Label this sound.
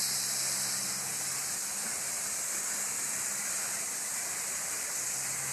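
flowing water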